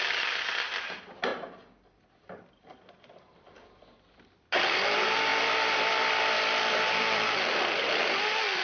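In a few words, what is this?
jigsaw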